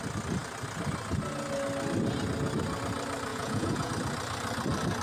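Vintage tractor engine running at a slow idle with a rough, irregular knocking chug.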